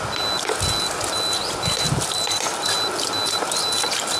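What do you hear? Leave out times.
Water poured from a plastic bottle splashing into a padded carp cradle to wet the fish.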